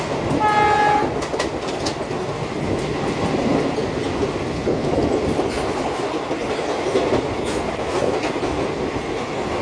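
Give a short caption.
Running noise of an express passenger train heard from its open doorway, wheels on rail, as it passes a freight train of covered wagons on the next track.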